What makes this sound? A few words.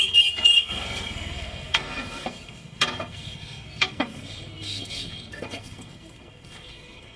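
street traffic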